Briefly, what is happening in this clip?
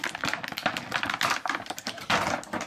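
Clear plastic packaging tray crackling and crinkling under the hands as an action figure is worked free of it.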